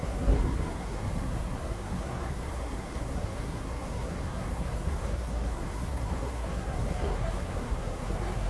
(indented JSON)
{
  "title": "berlin: friedelstraße - the city, the country & me: night traffic",
  "date": "2011-06-03 02:13:00",
  "description": "the city, the country & me: june 3, 2011",
  "latitude": "52.49",
  "longitude": "13.43",
  "altitude": "46",
  "timezone": "Europe/Berlin"
}